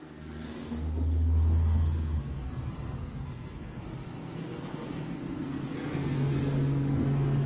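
A motor vehicle's engine running, with a low steady hum that swells about one and a half seconds in, eases, and grows louder again near the end.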